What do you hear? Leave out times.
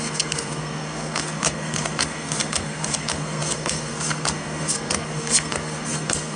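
A stack of football trading cards being thumbed through one at a time: irregular short clicks and flicks as each card slides off the stack.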